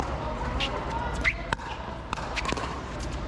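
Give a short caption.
Irregular sharp pops of pickleball paddles hitting the plastic ball, from this court's serve and rally and from neighbouring courts, over indistinct background voices.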